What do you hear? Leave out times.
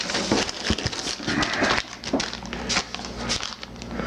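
Plastic air-pillow packing crinkling and rustling as it is handled and pulled out of a cardboard box, in irregular crackly bursts.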